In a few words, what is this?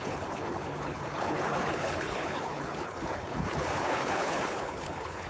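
waves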